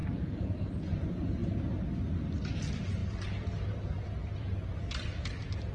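Steady low rumble of a large hall's background noise with faint murmuring, and a few light clicks of carrom pieces from other boards: a faint cluster midway and two clearer clicks about a second before the end.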